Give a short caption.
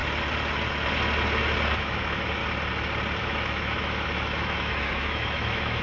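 Heavy rotator wrecker's diesel engine running steadily while it powers the boom hydraulics that hold and slowly swing a loaded cement mixer truck.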